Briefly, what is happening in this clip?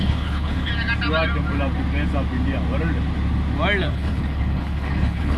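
Auto-rickshaw engine running as it drives, heard from inside the open cabin.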